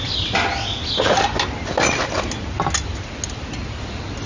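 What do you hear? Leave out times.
Camping gear being handled.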